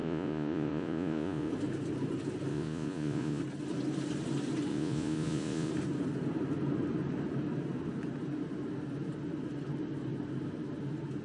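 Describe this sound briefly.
Car driving along a road, heard from inside the cabin: a steady, low engine and tyre rumble.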